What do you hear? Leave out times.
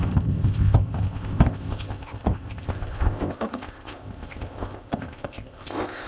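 Wind buffeting the microphone and water slapping and rushing along the hulls of a small sailing catamaran under way, with frequent short knocks and clicks.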